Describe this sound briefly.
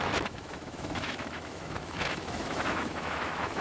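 Strong wind buffeting the microphone: a dense, steady rushing noise with a faint high whine through its first two-thirds.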